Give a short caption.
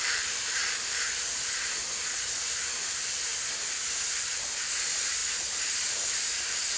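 Aerosol spray paint can hissing: four short puffs.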